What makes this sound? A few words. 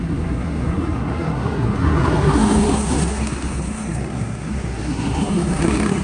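kart engine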